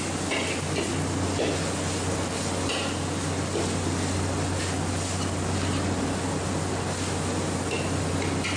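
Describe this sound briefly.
Metal spatula stirring and scraping grated coconut as it is dry-roasted in a metal wok.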